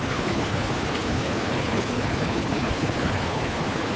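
River water rushing steadily, an even unbroken hiss of flowing water.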